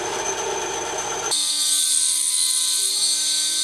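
Benchtop band saw running, its blade cutting through a wooden broomstick dowel. The sound changes abruptly about one and a half seconds in, the low rumble dropping away and leaving a steady whine.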